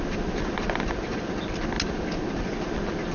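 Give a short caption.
Watch mainspring being wound into a hand-held mainspring winder: a few faint metallic ticks and light handling clicks.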